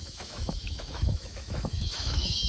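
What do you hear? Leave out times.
Footsteps walking on a concrete path, with uneven low thumps and small scuffs.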